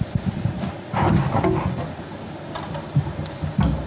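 Scattered light clicks and taps with faint rustling in a quiet hall, from children in a string orchestra handling their violins and cellos, and a faint murmur about a second in.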